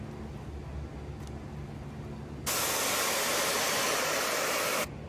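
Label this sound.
pressure washer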